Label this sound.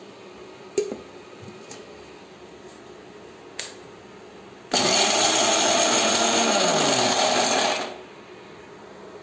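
mixer grinder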